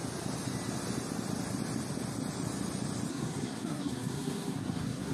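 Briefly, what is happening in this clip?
Steady low drone of a river passenger launch's engines under way, mixed with the rush of its wake churning along the hull and wind buffeting the microphone. The engines are running at about 600 rpm.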